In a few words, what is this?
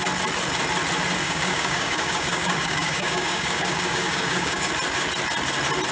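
engine starter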